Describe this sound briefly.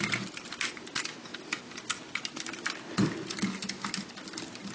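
Hard plastic parts of a vintage G1 Weirdwolf Transformers figure clicking and knocking as it is transformed by hand from wolf to robot mode. The clicks are faint and irregular.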